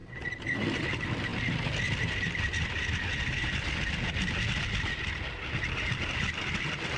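Vintage LEGO train's small electric motor running, with its wheels rumbling and rattling on plastic track, heard close up from a camera riding on the train. It comes up to speed about half a second in, then runs steadily with a high whine over the rumble.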